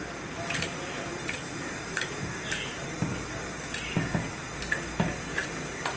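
Soaked split urad dal sliding and pattering from an aluminium bowl into a plastic blender jar, with irregular small clicks and soft wet squishes as fingers push the grains along.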